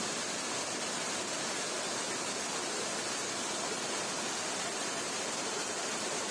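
Waterfall and the shallow rocky stream below it: a steady, even rush of falling and running water.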